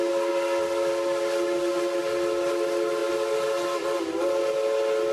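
Steam locomotive's chime whistle blown in one long, loud chord of several notes, wavering briefly about four seconds in.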